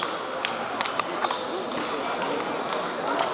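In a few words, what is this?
table tennis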